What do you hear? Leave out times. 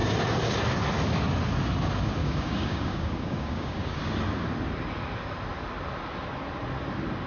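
Boeing 737-800 jet engines running at takeoff thrust as the airliner rolls down the runway and climbs away.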